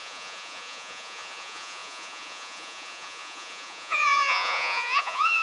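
Steady hiss of rain on wet pavement, with a cat meowing twice about four seconds in: one long, loud meow, then a shorter one that rises and falls in pitch.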